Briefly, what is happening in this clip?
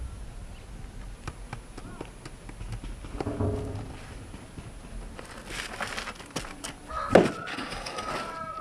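Three separate sharp knocks against quiet room sound, with faint low voices in between.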